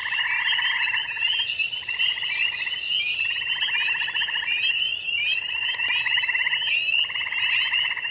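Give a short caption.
Spring peepers and western chorus frogs calling in a dense chorus.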